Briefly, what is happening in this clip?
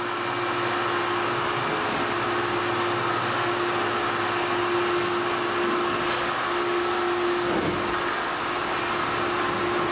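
Gnutti rotary transfer machine, a multi-station metal-cutting machine tool, running.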